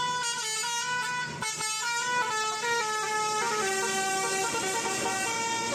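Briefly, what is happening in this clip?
A bus's engine and road noise as it passes.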